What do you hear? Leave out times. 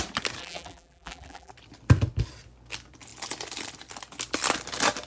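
Foil trading-card pack wrappers, for Mosaic NFL cards, being torn open and crinkled by hand.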